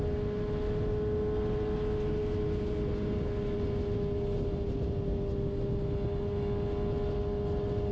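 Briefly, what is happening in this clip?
Several sport-bike engines idling together, a rough rumble with a wavering pitch.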